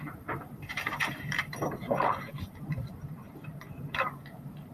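Handling noise of a paper worksheet being picked up by hand: irregular light clicks and taps, with short rustles about a second in and again just after two seconds, over a faint steady low hum.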